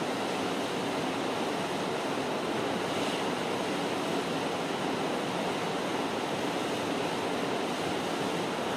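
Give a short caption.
Steady rushing of flowing water below a dam: an even, unchanging hiss.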